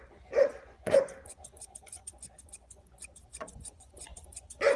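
Thinning shears snipping through a Newfoundland's thick foot hair in quick, repeated small clicks. A dog barks three times at the start and again near the end.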